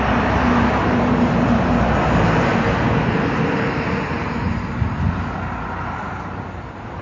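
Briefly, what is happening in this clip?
Outdoor rushing noise that swells and fades several times, with a low rumble underneath.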